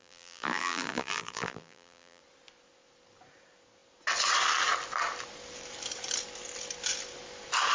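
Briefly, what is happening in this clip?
A spoon scraping the pith and seeds out of a halved bitter melon.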